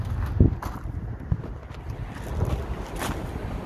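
A car door shutting with one heavy thump at the very start, then faint footsteps on gravel with wind buffeting the microphone.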